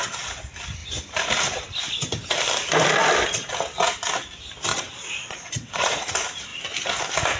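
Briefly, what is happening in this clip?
Sand and gravel being pried loose from a volcanic sand cliff with iron bars, in irregular scraping, sliding rushes.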